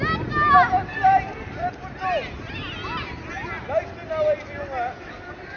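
Children's high-pitched voices shouting and calling out across a football pitch, in short bursts one after another, over low wind rumble on the microphone.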